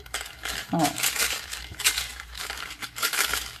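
Small pebbles going into a clear plastic soda bottle, a dense run of small clicks and rattles as they hit and roll against the thin plastic, which crinkles in the hand.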